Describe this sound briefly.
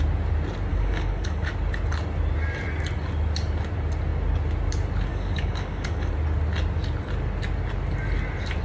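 Close-miked chewing of a mouthful of rice and omelette, with frequent short wet mouth clicks and smacks, over a steady low hum.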